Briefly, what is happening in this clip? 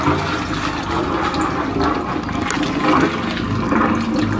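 Linssen 320 AC motor cruiser's inboard engine running at low speed, with water from its wet exhaust splashing at the stern and the propeller churning the water as it manoeuvres slowly.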